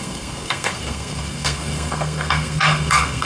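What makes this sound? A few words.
screwdriver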